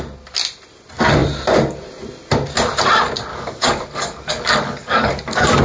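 Irregular knocks, clicks and scrapes of hand tools working on the screws of a washing machine's metal cabinet.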